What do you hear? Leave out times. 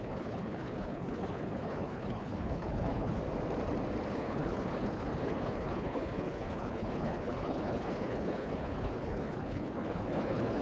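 Steady rush of wind and surf, with wind buffeting the microphone, slowly swelling and easing in loudness.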